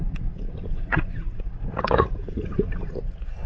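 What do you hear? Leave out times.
Underwater sound heard from a submerged camera.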